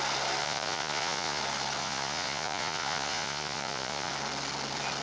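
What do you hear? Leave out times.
Agusta A109 K2 helicopter's twin turbine engines and rotor running steadily on the ground before lift-off, a constant whine over a steady rotor hum.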